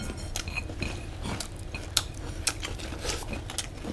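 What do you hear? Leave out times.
Utensils tapping and clinking against dishes, a scatter of light, irregular clicks.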